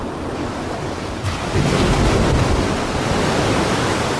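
Sea waves washing onto the shore: a rush of surf that comes in suddenly about one and a half seconds in, swells, then slowly fades.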